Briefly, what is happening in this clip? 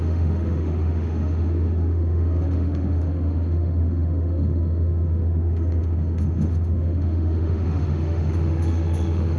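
Steady loud drone of a London bus's engine and cooling fan, heard from inside the passenger saloon, with a strong low hum under it. A faint high whine rises and falls a few times over it.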